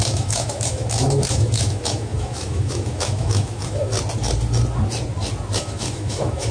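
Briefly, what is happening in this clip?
Teeth of a plastic comb scratched close to a microphone.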